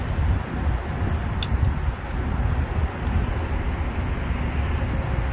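Steady low rumble and hiss of outdoor background noise, with one sharp click about one and a half seconds in.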